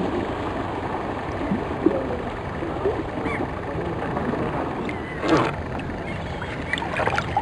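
Kayak paddle dipping in calm sea water, with faint lapping. One louder paddle splash comes about halfway through, and a few lighter splashes follow near the end.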